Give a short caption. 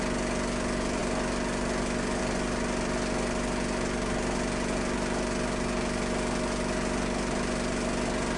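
Steady mechanical hum with several fixed tones over a hiss, unchanged through the scene cuts: the running noise of a film projector, picked up when the silent home movie was transferred, not the sound of the streetcars.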